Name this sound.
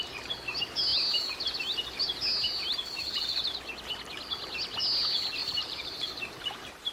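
songbird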